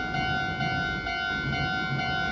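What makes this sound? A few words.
level crossing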